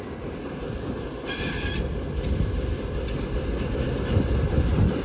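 ChME3 diesel shunting locomotive approaching a level crossing: low engine rumble and rolling noise growing louder. A brief high-pitched squeal cuts in about one and a half seconds in.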